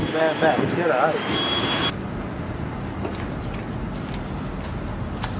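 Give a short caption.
Steady outdoor city noise on a high rooftop.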